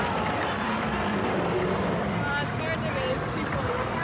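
Ride-on kiddie train running along its narrow rail track: a steady noise of the ride with a thin high whine over the first second and a half. Children's voices are faint beneath it.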